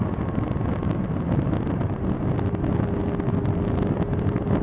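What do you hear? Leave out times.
Fireworks slowed down and played in reverse.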